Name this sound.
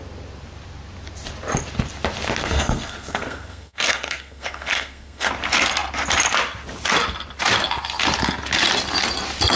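paper bag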